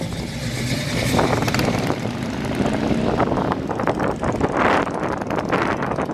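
A 1970s Chevrolet Nova's engine running with a steady low rumble as the car drives off, followed by motorcycle engines as the bikes approach near the end.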